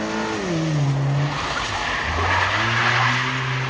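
Chevrolet Cobalt coupe's engine falling in pitch as the throttle comes off, then its tyres skidding on wet pavement with a loud hiss while the engine revs back up and holds steady through the slide.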